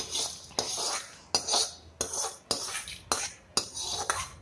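Metal utensils scraping and clinking against a small frying pan in repeated short strokes, about two a second, as a tempering of fried mustard seed, garlic, dried chillies and curry leaves is emptied into a curry.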